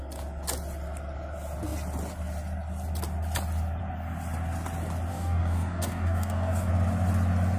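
A hoe scraping and turning a heap of wet clay mud, with a few short scrapes and knocks. Under it a low steady engine hum grows gradually louder.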